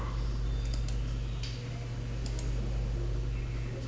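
A few sharp computer mouse clicks, one about a second in and a quick pair about two and a half seconds in, over a steady low hum.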